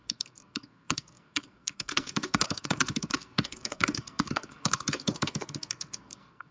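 Typing on a computer keyboard: a few scattered keystrokes, then a quick run of key clicks for about four seconds that stops shortly before the end.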